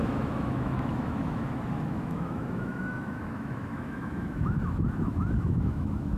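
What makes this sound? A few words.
siren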